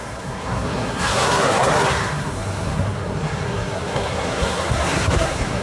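Wind buffeting the microphone over small river waves lapping at a sandy shoreline, with a swell of rushing noise about one and a half seconds in and again near the end.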